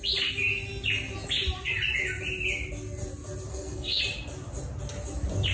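Caged red-whiskered bulbul singing short, falling whistled phrases: a quick run of several notes in the first half, then single phrases a little after the middle and near the end.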